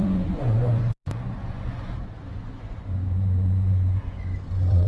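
Proton Saga FLX engine droning steadily while driving, heard from inside the cabin. The sound cuts out completely for a moment about a second in, and the drone dips briefly twice near the end.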